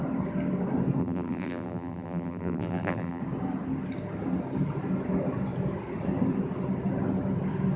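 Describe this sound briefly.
Corrugated cardboard production line and its stacker running: a steady machinery hum with a thin high whine.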